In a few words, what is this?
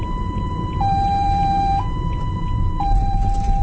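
ambulance siren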